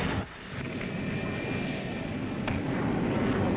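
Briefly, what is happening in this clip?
Air-raid siren wailing.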